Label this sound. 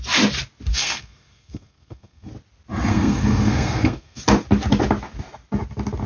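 craft knife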